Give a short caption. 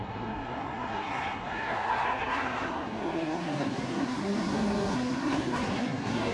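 Outlaw super late model race cars' V8 engines running as the cars circle the track.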